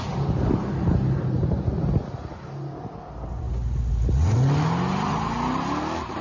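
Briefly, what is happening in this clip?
Twin-turbo LSX V8 Chevrolet Monte Carlo SS doing a burnout at high revs, its tyres squealing.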